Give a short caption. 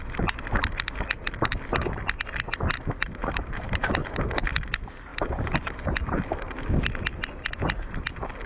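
Mountain bike being ridden over rough ground, rattling and clicking continually over a constant rushing noise.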